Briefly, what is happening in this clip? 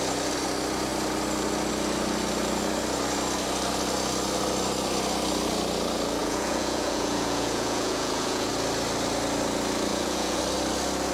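Lumber boards handled and dropped in a run of sharp wooden clacks and knocks.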